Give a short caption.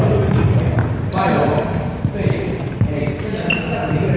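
Sneakers on a wooden court floor during a badminton footwork drill: scattered sharp footfalls and knocks.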